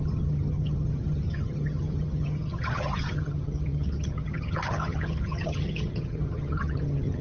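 Lake water lapping and splashing softly, with two louder splashes about two and a half and four and a half seconds in, over a steady low hum.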